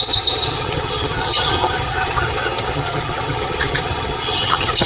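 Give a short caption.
Outdoor ambience with birds.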